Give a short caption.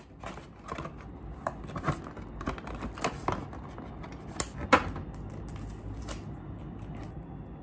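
Clear plastic clamshell food container being handled and pried open.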